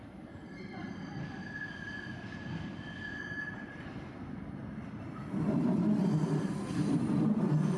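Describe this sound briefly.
A Bombardier Talent diesel railcar arriving.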